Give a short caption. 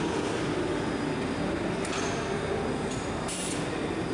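Steady mechanical running noise from a FAMATEC pneumatic reel-handling manipulator and its air supply, with several short hisses of air as the arm is steered and its mandrel grips the core of a paper reel.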